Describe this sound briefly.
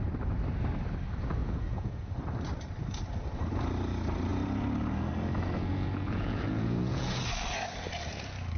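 Honda Monkey's small single-cylinder motorcycle engine running under wind noise on a helmet camera.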